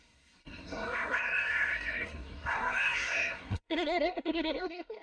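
A cat meowing twice in long, drawn-out calls, then a fast-wavering, warbling call as it eats from a bowl.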